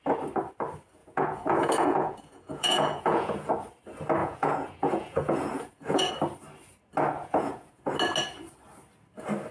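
Hands kneading crumbly besan nankhatai dough in a cut-glass bowl: irregular pressing and scraping against the glass, roughly once a second, with light clinks from the bowl.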